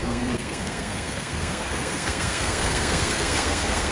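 Steady rush of water as a vehicle's tyres push through shallow floodwater covering the road, with wind noise on the microphone. The rushing grows a little louder about two seconds in.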